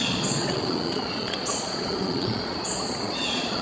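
Evening insect chorus in a wooded stream valley: a constant high-pitched trill, with a second insect's chirps repeating a little more than once a second, over a soft wash of a shallow stream.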